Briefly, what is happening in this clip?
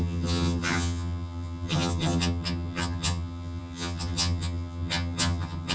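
A ratchet wrench clicks in short irregular runs as the bolts on a snow pusher's cutting edge are tightened. A skid steer engine idles steadily underneath.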